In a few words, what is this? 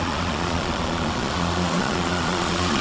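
diesel train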